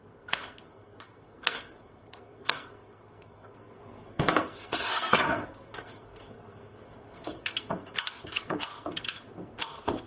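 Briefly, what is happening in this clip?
A ferro rod fire starter being scraped with its metal striker and a steel knife blade to strike sparks.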